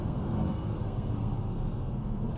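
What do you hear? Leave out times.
Mercedes-AMG C63's V8 engine heard from inside the cabin at speed on a race track, running steadily through a corner.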